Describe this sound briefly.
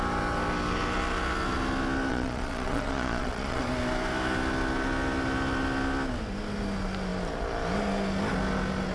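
Sport motorcycle engine heard on board while riding.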